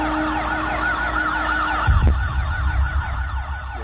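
Several motorcade sirens wailing in a fast yelp, their pitch rising and falling about five times a second, over the rumble of traffic. About two seconds in, a deeper vehicle rumble swells.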